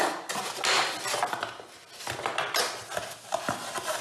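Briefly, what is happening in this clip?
Plastic Scalextric track sections being handled, fitted and clicked together on a wooden floor: irregular clicks, knocks and scrapes.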